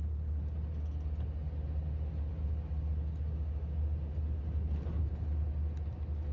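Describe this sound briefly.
Steady low engine drone and road noise heard from inside the cab of a heavy vehicle as it drives, with light clicks and rattles now and then.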